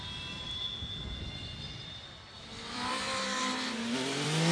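A motorcycle engine comes in loud about three seconds in and accelerates, its pitch rising steadily as it gets louder. Before that there is only a low, steady rumble.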